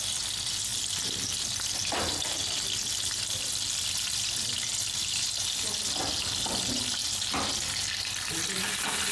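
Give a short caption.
Kingfish steaks sizzling steadily in hot oil in a non-stick frying pan, with a few light knocks of a wooden spatula against the pan.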